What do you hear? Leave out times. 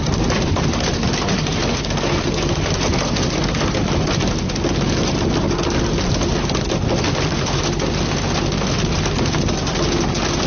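A boat engine running steadily under a constant rushing hiss of wind and water.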